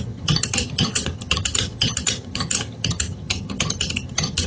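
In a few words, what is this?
hand tool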